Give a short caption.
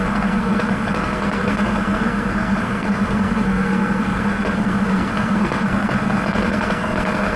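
Steady low mechanical hum with faint hiss, unchanging throughout.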